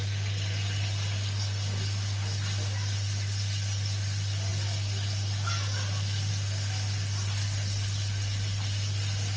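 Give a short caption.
Hot air rework station blowing steadily onto a phone circuit board: a constant airflow hiss over a strong, steady low hum.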